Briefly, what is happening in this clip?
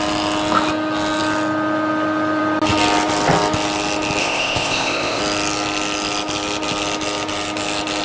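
Electric power tool running steadily with a whine.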